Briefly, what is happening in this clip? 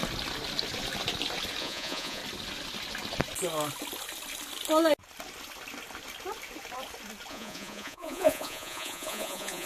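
Spring water trickling steadily from bamboo spouts, falling in thin streams onto stones and into a shallow pool.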